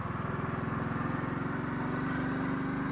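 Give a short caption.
Royal Enfield 500 Electra X single-cylinder engine running on the move, warming up, with wind rushing over the microphone. The engine note swells under throttle in long stretches and drops back in short breaks several times.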